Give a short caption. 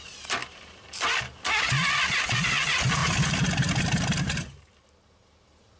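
1956 Packard 374 V8 being cranked over hard by its starter on 24 volts, in an attempt to get it to fire for the first time in years.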